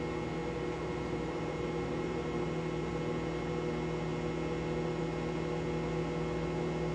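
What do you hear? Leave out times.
GE over-the-range microwave oven running while it heats water: a steady electrical hum over an even whir, unchanging throughout.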